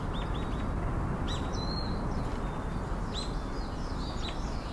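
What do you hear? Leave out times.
Small birds chirping and twittering in quick, irregular calls over a steady background hiss.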